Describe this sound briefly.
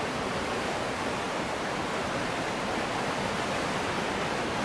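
River in flood, its fast, muddy water rushing steadily over rapids.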